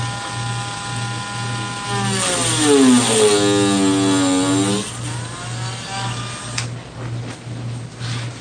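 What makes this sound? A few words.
power tool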